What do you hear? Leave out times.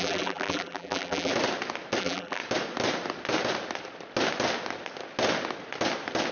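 Blackboxx 'Vogelschreck' firework battery firing: a dense, continuous salvo of rapid, overlapping bangs, starting abruptly.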